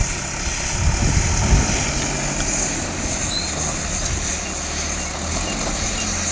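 Backhoe loader's diesel engine running at a steady low drone as the machine moves slowly over the dirt.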